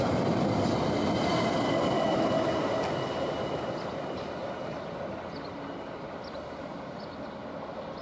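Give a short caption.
ÖBB Talent (class 4024) electric multiple unit rolling slowly past on curved station tracks, its wheels squealing in high, shifting tones with short sharp screeches over the rumble of the bogies.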